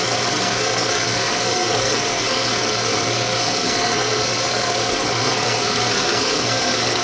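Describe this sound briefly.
CNC router spindle running with a small engraving bit cutting grooves into a plexiglass sheet: a steady, unbroken machine noise with a constant hum under it.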